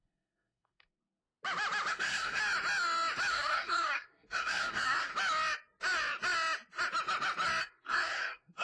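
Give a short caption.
Mouth-blown crow call worked in a long, nearly continuous run of rapid, raspy caws, imitating a fighting or excited crow.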